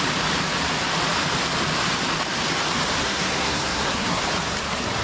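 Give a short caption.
Steady, loud rush of a small stream's running water close to the microphone.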